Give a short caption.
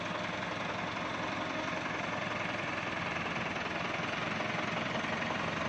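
Millat Massey Ferguson 385 tractor's diesel engine idling steadily.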